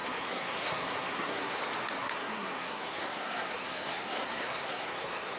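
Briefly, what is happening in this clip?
Sea water washing and lapping at the shoreline, a steady rushing that swells and eases.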